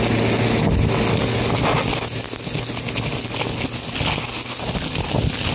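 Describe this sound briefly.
Vacuum cleaner motor switching on.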